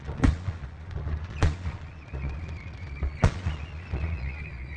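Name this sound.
fireworks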